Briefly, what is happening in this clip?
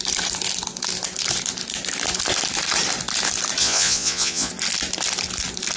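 Foil wrapper of a baseball card pack crinkling and crackling as it is torn open by hand and the cards are pulled out.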